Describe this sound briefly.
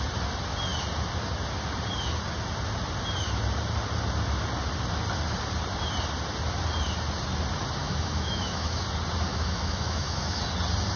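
Wind rustling through a leafy tree in a steady hiss.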